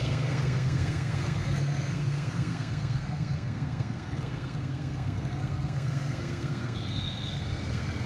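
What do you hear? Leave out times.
A vehicle's engine running steadily, a constant low hum from inside the cab.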